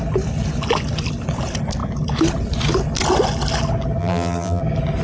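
Water lapping and sloshing against an inflatable boat's hull, with a few short splashes and knocks, the loudest about three seconds in, as a hooked queenfish thrashes at the surface.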